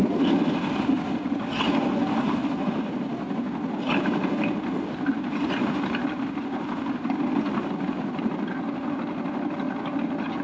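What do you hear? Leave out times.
Caterpillar D6K2 LGP crawler dozer at work: its diesel engine runs steadily, with scattered clanks from the steel tracks and running gear.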